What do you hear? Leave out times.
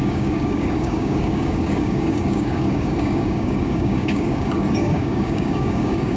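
Steady low rumble of a Boeing 757-200 taxiing, heard inside the cabin from a window seat over the wing: the jet engines at taxi power and the airframe rolling over the taxiway.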